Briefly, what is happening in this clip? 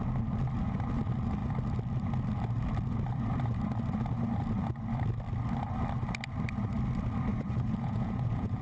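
Steady, loud low rumble of wind buffeting a bike-mounted action camera's microphone while riding at racing speed in a bunch of road cyclists.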